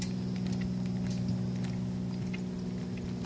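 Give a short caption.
A Quarter Horse's hoofbeats on soft arena dirt as it lopes, irregular and faint, under a steady low hum.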